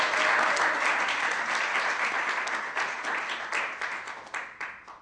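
Audience applauding: many hands clapping in a dense patter that thins out and dies away near the end.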